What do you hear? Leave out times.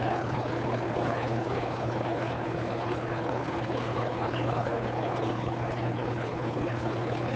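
A steady low mechanical drone like a running engine, unchanging in level, with faint distant voices and shouts over it.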